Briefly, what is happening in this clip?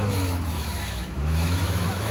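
UAZ off-road vehicle's engine revving up and down over and over as it works through deep mud, with people's voices over it.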